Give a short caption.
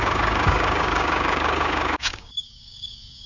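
Dense mechanical running noise like an engine.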